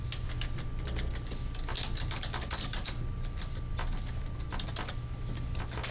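Irregular clicking of typing on a computer keyboard, over a steady low hum.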